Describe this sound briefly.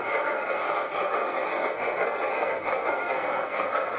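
MTH RailKing Gauge 1 Big Boy model steam locomotive running on curved layout track: a steady clatter and rumble of its wheels and drive on the rails.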